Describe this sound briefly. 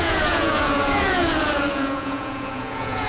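IndyCar race cars, naturally aspirated Honda V8s, passing at full racing speed.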